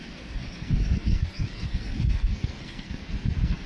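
Low, irregular rumbling and buffeting, typical of wind on the microphone. Over it, a small bird gives a quick series of faint, short rising chirps, about four or five a second, that stop about three seconds in.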